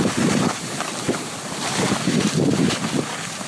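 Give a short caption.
Wind buffeting the microphone of a camera moving down a ski slope, in irregular gusts, over a steady hiss of sliding on packed snow.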